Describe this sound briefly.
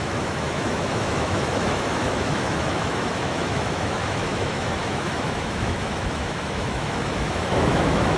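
Mountain river rapids.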